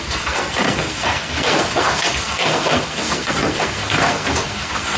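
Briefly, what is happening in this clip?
Rain falling on clear corrugated plastic panels, heard from inside the small cabin: a continuous patter with irregular louder taps of heavy drops.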